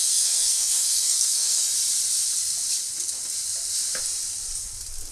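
Steady high hiss of apple cider vinegar being spritzed from a spray bottle onto a smoking chuck roast and the hot grate of a charcoal smoker, sizzling as it lands. A few soft knocks near the end.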